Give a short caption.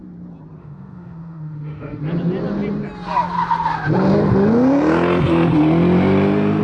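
Rally car engines worked hard at high revs, their pitch climbing and dropping through gear changes as the cars pass.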